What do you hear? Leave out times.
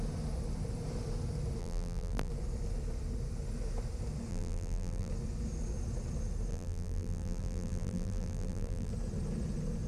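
A Beechcraft Baron B55's twin piston engines running at low power with a steady drone and low rumble as the plane rolls along the runway after landing, heard inside the cabin.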